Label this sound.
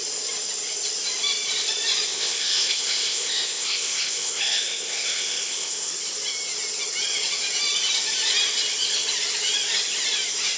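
monkey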